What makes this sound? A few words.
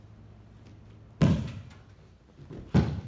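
body impact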